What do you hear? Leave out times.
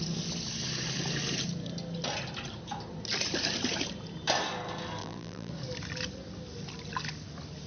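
Rice being washed by hand in an aluminium pot: water poured in and drained off in several gushes, with the rice and water sloshing as it is stirred.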